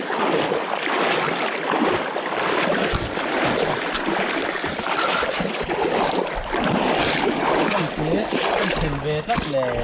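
Shallow river water splashing and sloshing as people wade through it, with irregular splashes from each step.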